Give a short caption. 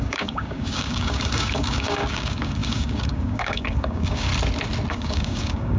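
Plastic PVC pipe fittings being washed by hand in a plastic bin of soapy water: irregular sharp clicks and knocks as the fittings knock against each other and the bin, with some water splashing, over a steady low rumble.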